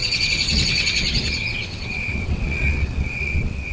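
Night-time nature ambience: a high chirp repeating about twice a second, with a rapid buzzing, insect-like trill over it for the first two seconds and an uneven low rumble underneath.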